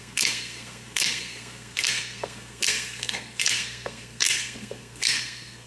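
Sharp percussive clicks keep a steady beat, about one every 0.8 seconds, each with a short echo, with fainter ticks in between. A low steady hum runs underneath.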